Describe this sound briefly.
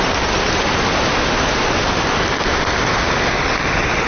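Steady rain falling on the leaves of a hillside rice field: an even hiss with a few separate drop ticks.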